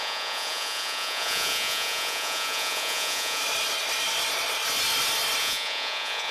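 Evolution metal-cutting chop saw running at speed with a high steady whine. From about one and a half seconds in, its blade cuts through steel for about four seconds with a rough grinding rasp. Near the end, after the cut, the motor winds down with a falling whine.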